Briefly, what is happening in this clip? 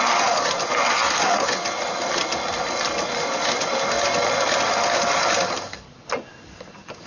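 Sailrite LSZ1 zigzag walking-foot sewing machine stitching through sail panel material in several runs.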